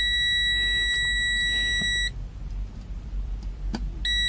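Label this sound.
multimeter beeper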